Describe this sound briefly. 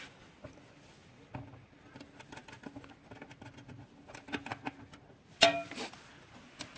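Steel rods and small fittings being handled and fitted by hand: scattered clicks, clinks and light knocks of metal and plastic parts.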